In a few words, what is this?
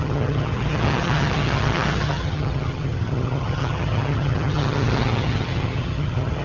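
ocean waves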